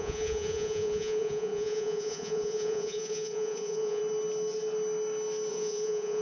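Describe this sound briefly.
Vacuum cleaner motor running with a steady whine.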